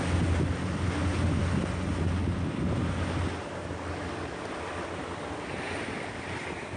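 Motorboat under way: a low steady engine drone with wind buffeting the microphone and water rushing past the hull. The engine drone grows weaker a little under halfway through.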